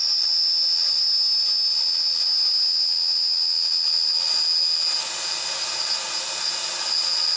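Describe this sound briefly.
Metal lathe turning the outside diameter of a steel bar, the cutting tool taking off the mill scale: a steady high-pitched whine over a hiss of cutting, shifting in tone a few times.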